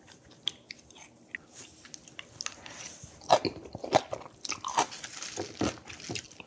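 A person chewing and biting food close to the microphone: irregular sharp mouth clicks and bites, busier in the second half.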